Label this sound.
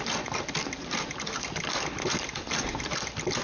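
VCR gears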